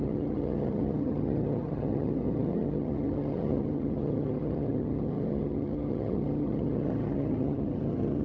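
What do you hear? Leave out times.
Craftsman riding mower's 15.5 hp Kohler Command single-cylinder engine running steadily as the mower is driven along.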